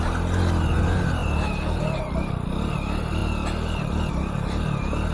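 Hero Splendor motorcycle's single-cylinder four-stroke engine running steadily under light throttle as the bike rides slowly through a muddy, waterlogged track. A thin wavering whistle comes and goes above the engine.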